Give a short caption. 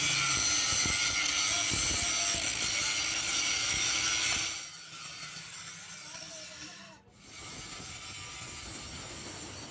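Handheld electric angle grinder with its abrasive disc grinding down fresh weld beads on a steel rear axle housing, dressing the repair flush.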